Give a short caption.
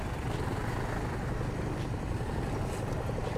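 Engine and road traffic noise.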